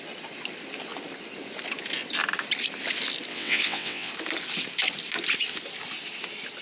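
Baitcasting reel being cranked while a fish is reeled in on a bent rod: irregular clicks and rattles of the reel and tackle, growing busier about one and a half seconds in.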